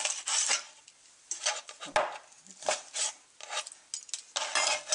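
Chef's knife cutting chicken on a cutting board: scattered short knocks of the blade on the board, one sharp knock about two seconds in, then a longer scrape near the end as the cut pieces are gathered up.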